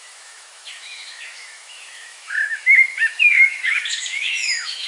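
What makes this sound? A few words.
bird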